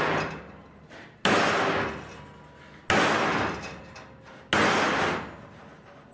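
Hammer striking a steel T-joint weld coupon tacked to a steel workbench: five hard blows about a second and a half apart, each ringing out afterwards. The blows are breaking an air-cooled 6011 fillet weld apart to test its strength.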